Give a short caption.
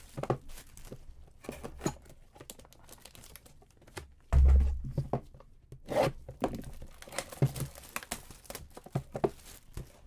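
Trading-card boxes and their packaging being opened by hand: tearing and crinkling of wrappers and cardboard with many small clicks and rustles. Three dull thumps.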